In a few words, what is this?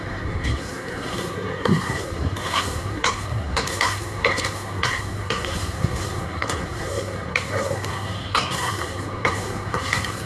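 spatula in pan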